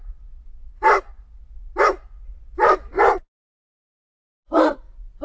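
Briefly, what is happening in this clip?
Dogs barking repeatedly.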